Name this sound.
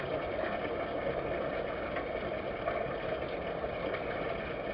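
background hum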